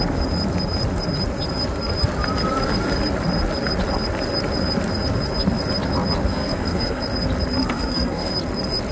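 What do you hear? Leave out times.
Wind buffeting the microphone with road and tyre noise while riding an e-bike on asphalt, a gusty low rumble. A thin steady high whine runs beneath it.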